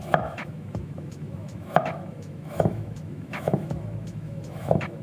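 Wide-bladed kitchen knife slicing garlic cloves on a wooden cutting board: separate knocks of the blade on the board, about one a second and unevenly spaced.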